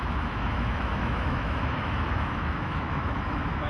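Steady outdoor background noise, a low rumble with indistinct voices of a group of people.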